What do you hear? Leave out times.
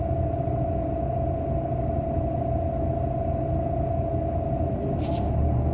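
Bus engine heard from inside the cabin while the bus stands.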